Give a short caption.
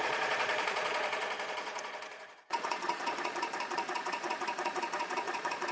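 Olds & Sons Huxtable hot air (Stirling) engine running at speed: a fast, even mechanical clatter from its piston, linkage and flywheel.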